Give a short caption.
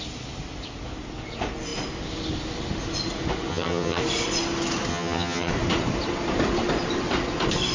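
Enoshima Electric Railway (Enoden) electric train passing close by, its wheels clicking over the rail joints, with a squealing whine from the wheels and motors.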